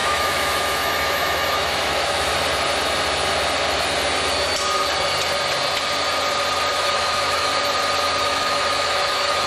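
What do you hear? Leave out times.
Large CNC vertical lathe turning a big steel ring: a steady machining noise of the cutting tool on the rotating workpiece, with a faint constant whine over the shop hum.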